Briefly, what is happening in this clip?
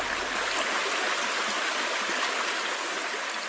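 Running water, an even rushing like a small stream, fading slowly out.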